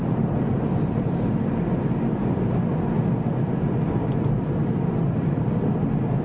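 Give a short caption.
Car driving along a road, heard from inside the cabin: steady low tyre and engine noise.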